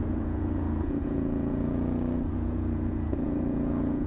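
CFMoto NK450's 270-degree-crank parallel-twin engine running under way through a loud aftermarket SC Project-style slip-on exhaust. The note stays steady, with small shifts in pitch about a second in and again past three seconds.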